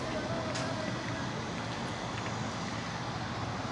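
Steady low background rumble with a few faint ticks, and no clear foreground sound.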